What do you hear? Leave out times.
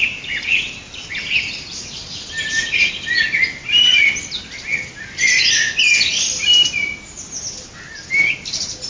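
Songbirds singing: short chirping and trilling phrases follow one another with brief gaps, over faint background hiss.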